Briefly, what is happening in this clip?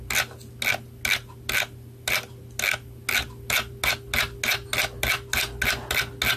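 A computer mouse clicking over and over while a long file list is paged down.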